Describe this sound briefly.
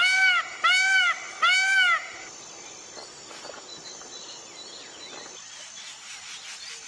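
Indian peafowl (peacock) calling.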